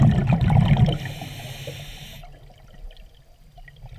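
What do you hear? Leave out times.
Scuba regulator breathing heard underwater.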